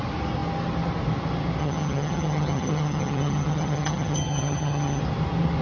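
Navien NCB combi boiler firing, its combustion blower and gas burner making a steady hum as it modulates up to deliver more heat. There is a faint click about four seconds in.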